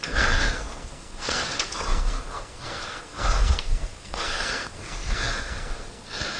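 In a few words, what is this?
breathing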